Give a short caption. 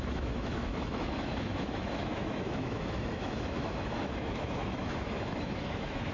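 Freight-train cars, flatcars loaded with highway trailers, rolling steadily past on steel wheels, a continuous rolling noise of wheels on rail.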